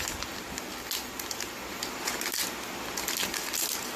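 Foil Pokémon Cosmic Eclipse booster pack wrapper being crinkled and torn open by hand: a few sharp crackles about a second in and halfway through, then a quick run of small crackles near the end. A throat clears at the very start.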